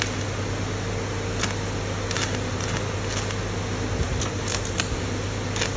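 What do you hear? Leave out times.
Stick (SMAW) arc welding at about 80 amps.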